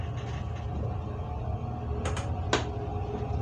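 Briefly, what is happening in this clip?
CAF-built CPTM Series 7000 electric train running along the track, heard inside the driver's cab.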